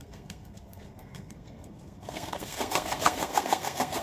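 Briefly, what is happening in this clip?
Hand-embroidery needle pricking in and out of fabric stretched tight on a frame while a string of gold beads is couched along a neckline: faint, irregular clicks.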